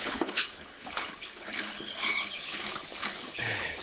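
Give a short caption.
Calf milk replacer being poured from a plastic jug into a plastic bucket: liquid splashing and gurgling, with a few sharp knocks and clicks.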